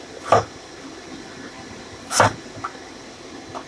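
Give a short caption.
Chinese cleaver slicing through winter melon and knocking on a wooden chopping board.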